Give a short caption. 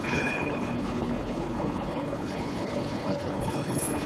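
Porto Metro Eurotram light-rail vehicle pulling in along the platform: a steady rumble of wheels on rails with electric whining tones that shift in pitch, and a few brief squeals and clicks from the wheels.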